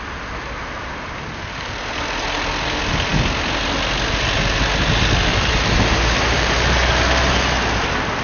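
Wind rushing over the microphone, with road noise, while riding a bicycle. The rushing grows louder about one and a half seconds in and eases off near the end.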